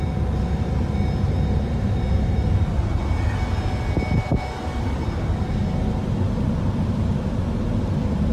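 Vehicle moving slowly along a dirt road, heard from inside the cab as a steady low rumble. A faint steady whine runs through the middle. Two sharp knocks come close together about four seconds in.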